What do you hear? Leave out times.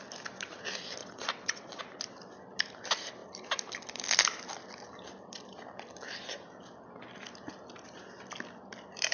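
Pani puri being eaten close to the microphone: crisp fried puri shells crunching and cracking between the teeth, with wet chewing.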